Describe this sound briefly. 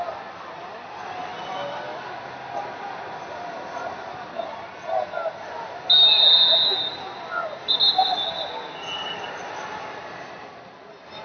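Murmur of voices and mat noise.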